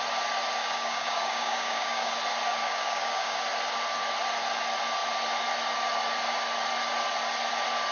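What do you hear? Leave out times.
Handheld hair dryer running steadily: a constant rush of blown air with a steady whine from its motor running through it.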